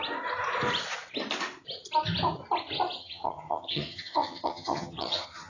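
Chickens clucking faintly, a quick run of short clucks through the second half.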